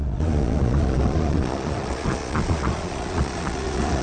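Rushing wind and road noise from a moving Land Rover Defender with a side window open, over a low engine and tyre rumble; the hiss comes in suddenly about half a second in, with a few faint ticks.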